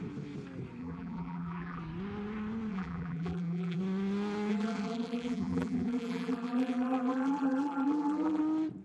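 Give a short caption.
Rally cars driven flat out on a special stage, one after another, their engines revving up and dropping back through gear changes as each passes close.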